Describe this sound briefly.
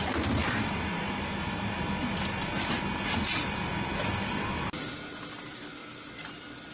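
Styrofoam and cardboard packaging being handled: a foam case slid out of a cardboard carton and its foam lid pulled off, with rubbing and scraping.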